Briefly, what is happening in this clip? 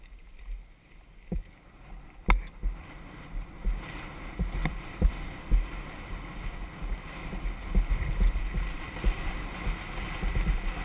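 Wind buffeting a helmet-mounted camera's microphone while a mountain bike rolls fast over a dirt and gravel trail, with frequent sharp knocks and rattles as the bike hits bumps.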